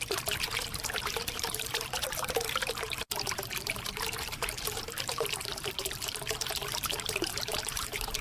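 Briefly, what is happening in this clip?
Spray from an Aisitin floating solar fountain pump falling back onto a garden pond's surface: a steady splashing patter of droplets, with a faint steady hum underneath.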